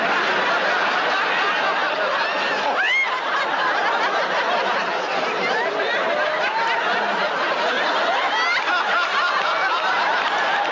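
Studio audience laughing hard and steadily at a punchline, many voices at once, with one voice rising above the rest about three seconds in.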